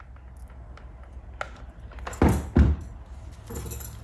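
Hands working on a wreath: faint scattered ticks and taps, then two dull thumps about a third of a second apart, a little past halfway.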